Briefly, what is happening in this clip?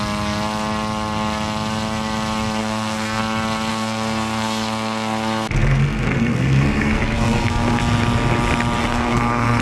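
A fixed-wing drone's small engine driving its propeller.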